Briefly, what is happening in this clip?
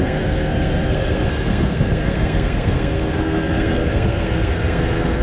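A Kawasaki Ninja R two-stroke single-cylinder engine fitted in a Yamaha 125Z motorcycle runs at road speed, with wind rushing over the microphone.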